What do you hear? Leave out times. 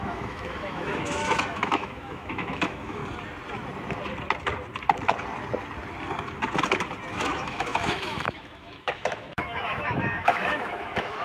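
Skateboards rolling over hard ground with wheel noise and repeated sharp clacks and knocks of boards striking the surface, with people talking in the background.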